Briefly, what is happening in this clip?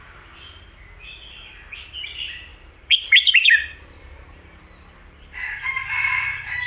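Red-whiskered bulbul singing.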